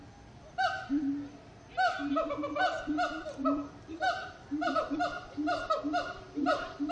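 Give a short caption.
Siamang gibbons singing.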